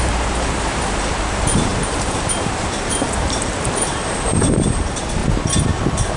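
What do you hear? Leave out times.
A steady background hiss.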